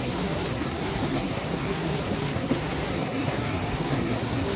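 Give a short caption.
River floodwater rushing in a steady torrent through a breach where the levee road has collapsed.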